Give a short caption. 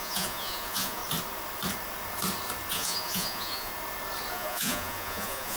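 Typing on a computer keyboard: a run of faint, irregular key clicks.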